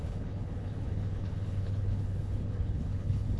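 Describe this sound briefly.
A steady low drone, with a few brief rustles of cattail and reed stalks being pushed aside by someone wading through them.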